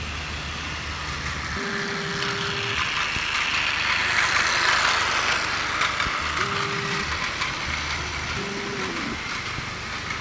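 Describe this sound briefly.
Plarail toy train's small battery motor whirring as it runs along plastic track.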